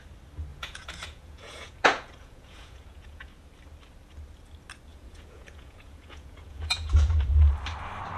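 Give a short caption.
A fork clinking and scraping on a plate with chewing.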